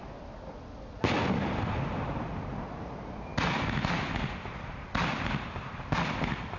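Aerial fireworks shells bursting: five sharp bangs one to two and a half seconds apart, each trailing off in a long echo.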